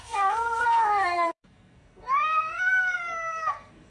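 Cats meowing: one meow cut off abruptly about one and a half seconds in, then a longer meow that rises in pitch, holds and falls away.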